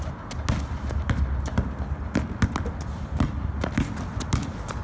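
Basketball bouncing on a concrete driveway as it is dribbled: a string of sharp, uneven bounces, roughly two a second, the loudest about three and a half and four seconds in.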